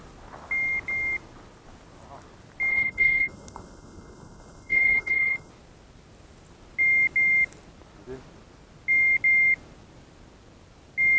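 Hunting-dog beeper collar giving a double beep, two short high tones, repeating about every two seconds as the pointing dog works the field.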